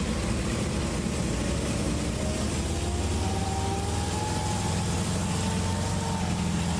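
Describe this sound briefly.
Panzer IV Ausf. H tank's engine running as it drives slowly along a muddy track.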